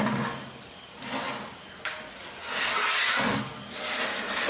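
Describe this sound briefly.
Plastic jerrycan pushed and dragged across a concrete floor by a toddler: a series of scrapes and knocks.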